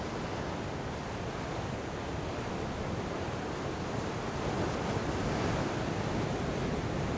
On the coast, sound of the waves
Zoom H6 +Rode NT4
Taitung County, Taiwan, 29 October 2014, 12:23